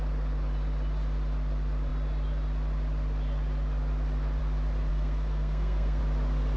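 A steady low hum that holds at the same level throughout.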